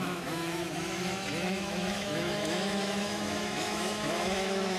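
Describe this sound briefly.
Several youth dirt bikes' small engines running at once, their pitches rising and falling as riders rev and back off around the track, over a steady low drone.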